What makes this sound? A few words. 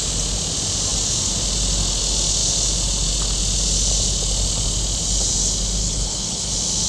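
cicada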